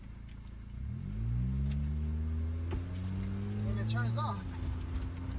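A 1991 Honda Civic's four-cylinder engine, heard from inside the cabin, pulling away from a stop. The revs climb about half a second in and hold for a few seconds, then drop back near the end as the automatic gearbox shifts up.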